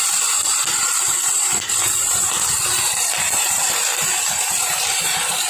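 Green chillies, ginger and garlic sizzling in hot sesame oil in a frying pan, a steady hiss with a couple of light clicks about one and two seconds in.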